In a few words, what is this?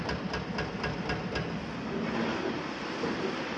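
excavator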